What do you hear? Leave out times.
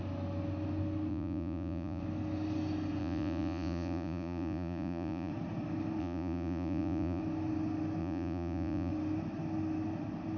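JCB tracked excavator running steadily as it digs soil and swings to load a dump truck: an even engine drone with a constant tone over it, never rising or dropping away.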